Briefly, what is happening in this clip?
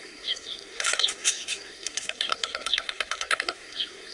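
White stork clattering its bill.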